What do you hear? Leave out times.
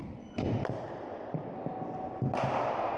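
Sharp knocks of cricket balls in indoor nets.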